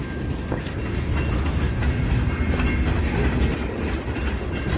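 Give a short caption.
Long freight train of tank cars and covered hoppers rolling past, with a steady heavy rumble of wheels on rail and a few sharp knocks from the cars.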